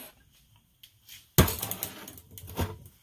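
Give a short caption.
Hammer striking a torch-heated 3/8-inch rod to bend it to 90 degrees. Two single blows come first.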